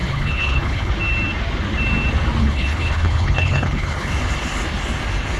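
Reversing beeper on a Mercedes-Benz Sprinter ambulance, a single high tone beeping a little more than once a second, about six times, then stopping a little past halfway. Under it runs the low rumble of idling diesel engines, with one short thump near the end.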